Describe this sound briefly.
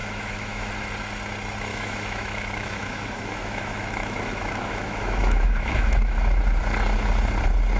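MQ-8B Fire Scout unmanned helicopter's turboshaft engine and main rotor running with a steady hum as it lifts off the deck into a hover.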